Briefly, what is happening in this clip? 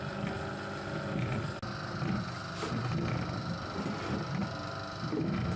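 Tiwul granulator running: its electric motor and drive turn the tilted stainless-steel pan with a steady whine.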